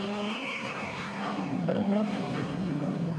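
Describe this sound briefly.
Supercharged 3.4-litre DOHC straight-eight of a 1934 Mercedes-Benz W25 Grand Prix car accelerating hard.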